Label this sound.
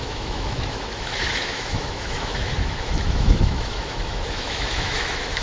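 sea waves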